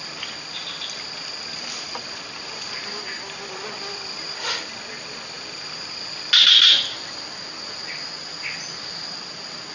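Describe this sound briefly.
Insects droning steadily at a high pitch.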